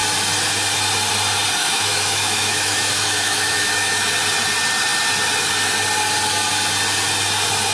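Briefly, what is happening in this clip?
CNC router spindle running steadily while a small end mill engraves a foam cylinder turning on the rotary axis: a steady high whine over a hiss.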